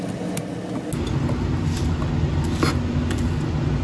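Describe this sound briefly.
Kitchen knife slicing a yellow bell pepper into thin strips on a cutting board: irregular light knocks of the blade against the board.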